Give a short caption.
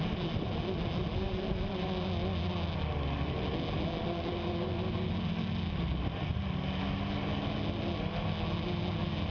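Electric motors and propellers of a 450 mm quadcopter whirring loudly, heard from a camera mounted on its frame. The pitch of the hum keeps rising and falling as the throttle changes.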